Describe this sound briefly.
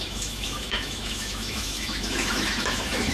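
Spoon stirring noodles in a bowl of ramen broth: soft liquid sloshing.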